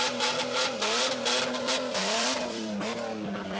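Ford Falcon's engine held at high revs through a burnout, its pitch dipping briefly a few times, over the rough hiss of the spinning, smoking rear tyres. The tyre noise fades near the end as the car rolls off.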